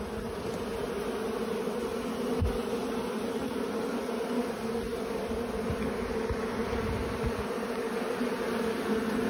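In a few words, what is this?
honeybees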